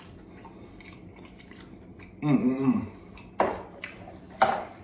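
Close-up eating sounds of a man eating clams: soft chewing and small mouth clicks, a brief hum about halfway through, then two short, sharp mouth smacks about a second apart near the end.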